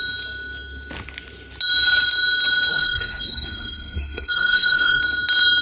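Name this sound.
cowbell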